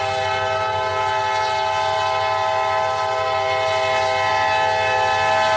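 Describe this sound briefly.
Diesel freight locomotive's horn sounding for a grade crossing: several long blasts, a short one.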